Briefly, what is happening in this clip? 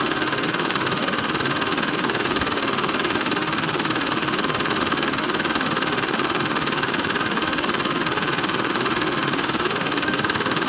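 Film projector running steadily, a constant mechanical whir and clatter from its motor and film transport.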